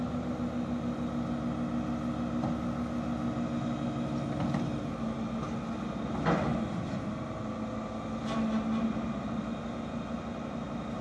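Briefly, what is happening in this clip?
Mack LEU garbage truck with a McNeilus front-loader body and Curotto Can: engine running steadily as it works the street.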